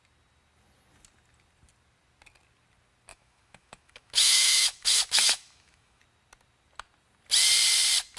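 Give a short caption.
Cordless drill/driver driving screws back into the metal housing of a PAR-36 LED spotlight, drawing the lens and gasket tight.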